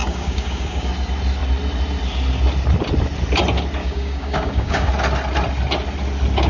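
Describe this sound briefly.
Caterpillar 320C hydraulic excavator's diesel engine running steadily as it digs soil.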